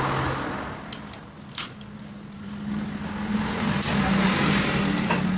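Scissors cutting paper: a rustle of paper with three sharp snips, about two seconds, four seconds and five seconds in, over a low steady hum.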